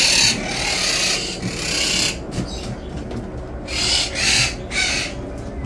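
Parrots giving a string of harsh, raspy screeches, about seven short calls with gaps between them. A low rumble comes in around five and a half seconds in.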